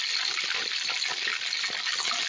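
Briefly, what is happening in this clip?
Pieces of eel deep-frying in hot oil in a wok: a steady sizzle dotted with many small crackles and pops as the oil spatters.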